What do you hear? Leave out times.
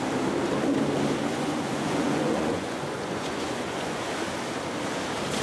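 Choppy water and a large motor yacht's bow wave and wake rushing, with wind buffeting the microphone. A low engine drone swells up out of the water noise a few times.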